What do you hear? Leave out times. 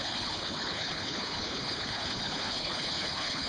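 Small forest waterfall splashing into a rocky stream: a steady rushing hiss of falling water.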